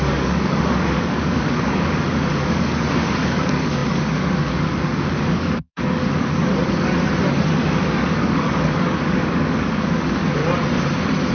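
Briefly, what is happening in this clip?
Steady street traffic noise and low rumble picked up by a phone's microphone.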